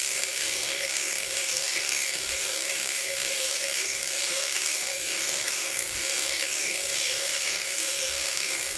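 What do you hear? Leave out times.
Hand-cranked circular sock knitting machine (Erlbacher Gearhart Speedster) running steadily in the round, its latch needles clattering up and down through the cam as it knits the sock leg.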